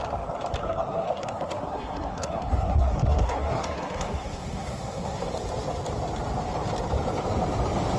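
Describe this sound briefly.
Garden-railway model locomotive running along the track.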